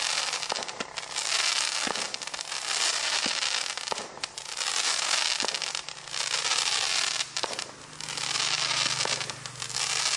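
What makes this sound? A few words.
firework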